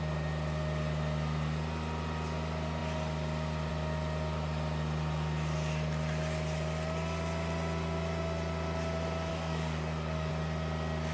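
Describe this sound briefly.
Steady drone of a small farm loader's engine running at a constant speed as the loader pushes a scraper blade through manure slurry, with small shifts in pitch now and then.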